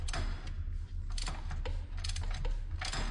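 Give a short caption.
Hand ratchet clicking in short repeated strokes as it loosens an 18 mm upper ball joint nut on a truck's steering knuckle, the stud holding rather than spinning.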